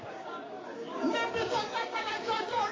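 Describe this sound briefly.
A congregation praying aloud all at once: many overlapping voices with no single word standing out, going on steadily throughout.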